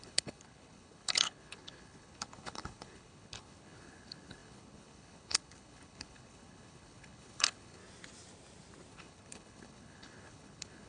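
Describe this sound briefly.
LEGO plastic bricks clicking and snapping together as they are assembled by hand: irregular sharp clicks.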